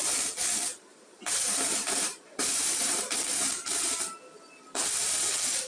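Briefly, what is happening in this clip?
Stick-welding arc from a Mini 250 inverter stick welder burning a 2.5 mm electrode on a rusted steel plate. It makes a steady crackling hiss that cuts out briefly about a dozen times, each time starting again as the arc is struck anew.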